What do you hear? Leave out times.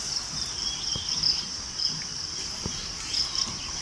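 Steady high-pitched drone of insects with scattered chirps.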